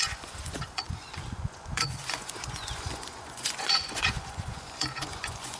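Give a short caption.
Steel cant hook biting and levering on a bark-covered log as it is rolled by hand, with irregular sharp clicks, knocks and scrapes of metal on bark and of the log shifting on its skids.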